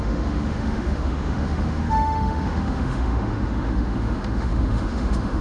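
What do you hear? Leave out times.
Mahindra Thar 4x4 automatic on the move: steady engine and road noise.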